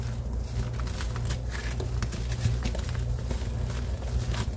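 Hands crumbling a dry, chalky puck of homemade powdered cleaner, with scattered soft crunches and rustles as pieces break off, over a steady low hum.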